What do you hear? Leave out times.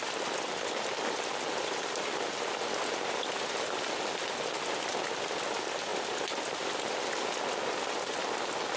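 Steady rain falling on a surface, a dense even patter with a few sharper drop ticks scattered through it.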